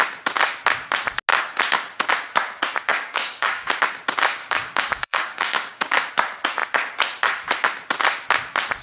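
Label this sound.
hand claps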